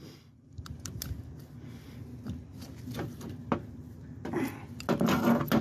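Open-end wrenches clicking and scraping on a grease gun hose fitting and quick-connect coupler as the coupler is tightened, with a louder clatter of metal near the end.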